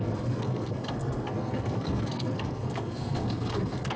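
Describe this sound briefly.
Isuzu Giga dump truck's diesel engine running with a steady low drone as the truck rolls slowly over a rough gravel track, heard from inside the cab.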